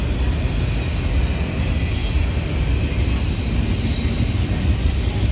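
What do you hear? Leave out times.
Double-stack intermodal freight train's container cars rolling past at speed: a steady rumble of steel wheels on rail, with occasional brief high squeals.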